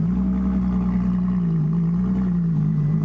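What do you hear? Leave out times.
Ferrari LaFerrari's V12 running with the car at a standstill.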